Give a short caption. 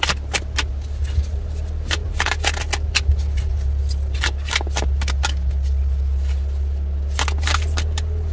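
A deck of tarot cards being shuffled by hand, a run of irregular crisp card snaps and slaps.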